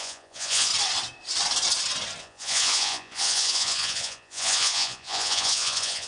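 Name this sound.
crosscut saw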